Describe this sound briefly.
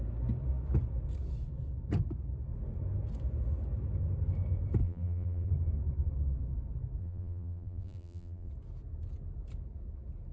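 Low road and engine rumble heard inside a car's cabin while driving in slow traffic.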